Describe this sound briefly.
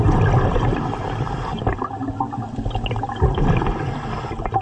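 Underwater bubbling and gurgling from a diver's breathing.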